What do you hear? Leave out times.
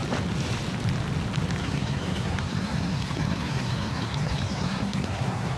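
Steady rain falling, an even hiss with scattered fine drop ticks.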